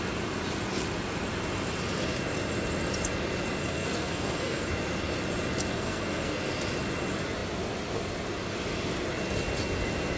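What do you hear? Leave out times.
Stovetop pressure cooker under pressure, hissing steam steadily.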